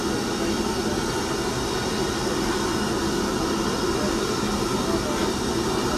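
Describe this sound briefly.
Steam locomotive standing and blowing off steam: a steady, unbroken hiss.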